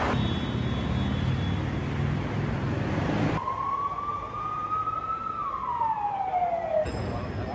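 Street traffic with engines running, then an emergency-vehicle siren: one tone from about three and a half seconds in that climbs slightly and then slides down in pitch before cutting off abruptly.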